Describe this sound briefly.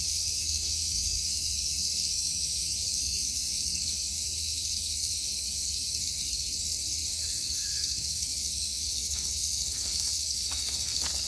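Steady, high-pitched chorus of evening insects.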